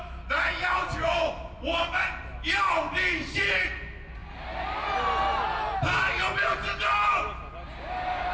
Ketagalan Boulevard, Zhongzheng District, Taipei City - speech
Excitement and enthusiasm speech, Against the Government, Sony PCM D50 + Soundman OKM II
Taipei City, Taiwan, August 2013